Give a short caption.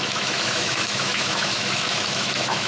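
Battered banana pieces deep-frying in a pan of hot oil, a steady sizzle full of fine crackles with a few sharper pops.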